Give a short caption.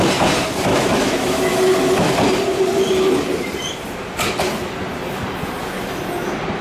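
JR Central stainless electric train pulling out along the platform.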